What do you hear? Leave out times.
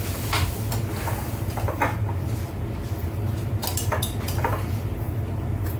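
A spoon clinking against a jar and scraping on bread as tomato sauce is spooned and spread onto sandwich thins: several light clicks and taps, scattered unevenly, over a steady low hum.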